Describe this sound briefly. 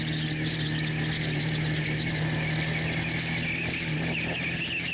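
Honda VFR1200's V4 engine running at track speed, heard from an onboard camera with heavy wind rush over the microphone.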